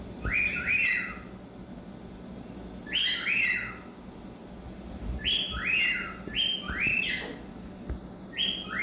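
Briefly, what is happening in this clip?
Cockatiels whistling: bursts of quick, falling whistled notes.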